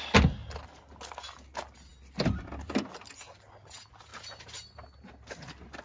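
Door of a 1982 Mercedes-Benz 240D (W123) saloon being worked: a heavy thunk about half a second in, then another loud thunk around two and a half seconds in with a lighter knock just after, and small clatters in between.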